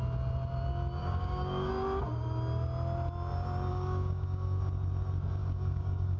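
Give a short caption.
Brabham BT62's naturally aspirated 5.4-litre V8 race engine at full throttle.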